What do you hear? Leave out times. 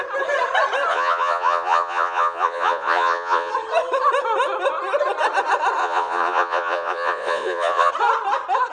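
A group of women laughing together without a break, several voices overlapping in quick rhythmic ha-ha pulses: deliberate, sustained laughter-yoga laughter.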